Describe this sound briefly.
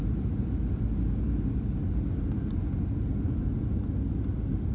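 Steady jet-airliner cabin noise inside a Boeing 737-800.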